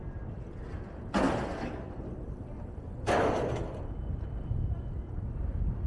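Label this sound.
street traffic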